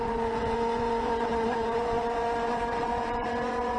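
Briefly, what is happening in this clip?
Onboard sound of a KA4 junior kart's two-stroke engine at racing revs.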